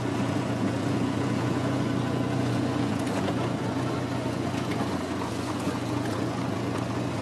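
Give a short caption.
Quad bike (ATV) engine running under changing throttle.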